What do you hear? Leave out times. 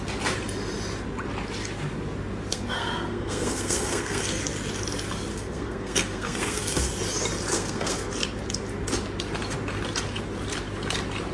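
Close-up eating sounds of raw marinated black tiger prawns: shells cracking and being pulled apart, with wet sucking and squelching, made up of many sharp irregular clicks. A steady low hum runs underneath.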